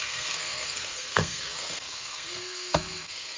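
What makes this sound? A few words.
frying food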